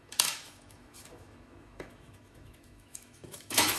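Handling sounds of a tape measure and pencil on brown pattern paper: a short scratchy rustle about half a second in, a few faint ticks and clicks, and a louder sweep near the end as the tape is pulled across the paper.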